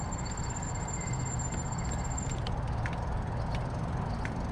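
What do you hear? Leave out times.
Bicycle rolling along a path.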